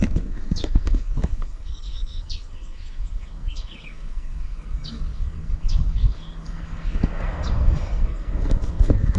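Soft, irregular low knocks and rustling, with a few short, faint high chirps scattered through the middle.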